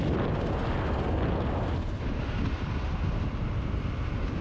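Wind buffeting the microphone of a moving motorbike, a dense, steady rumble with the engine beneath it.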